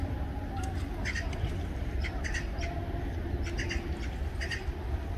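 Eurasian coots giving short, sharp calls, often two notes at a time, about once a second, over a steady low rumble.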